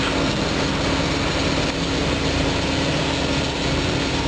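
Steady low motor hum with one constant tone.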